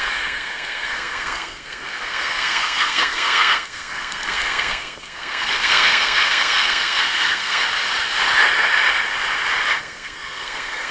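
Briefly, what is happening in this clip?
Edges sliding and scraping over snow on a steep descent, a continuous hiss that swells and dips with each turn.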